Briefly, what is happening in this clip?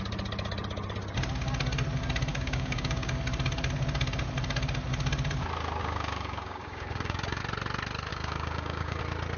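Tractor engine sound running and revving in several cut-together stretches.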